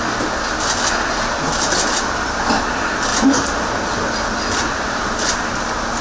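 Steady room hiss with a few faint clicks and one brief low sound about three and a half seconds in.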